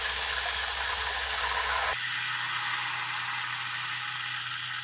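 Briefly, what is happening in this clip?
Thin maida batter being poured in a stream into hot oil, sizzling and frothing hard in a steel pot, over a steady low hum.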